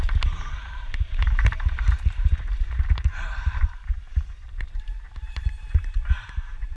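Mountain bike running fast down a bumpy dirt trail: a constant low wind rumble on the microphone, with rapid rattling clicks and knocks as the bike and tyres hit roots and bumps.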